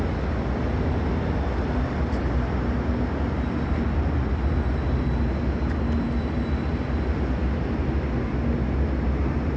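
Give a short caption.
Steady low rumble of a large building site's background noise, with no distinct single events.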